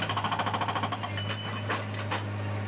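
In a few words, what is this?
hydraulic breaker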